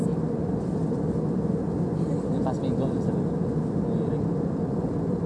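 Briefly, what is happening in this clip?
Steady roar of a jet airliner's cabin in cruise flight, engine and airflow noise heavy in the low end. Faint voices murmur under it at times.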